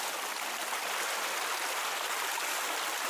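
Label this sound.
water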